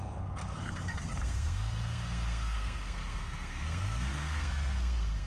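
A DeLorean DMC-12's six-cylinder engine running at a steady idle through its exhaust, blipped once in a short rev about four seconds in.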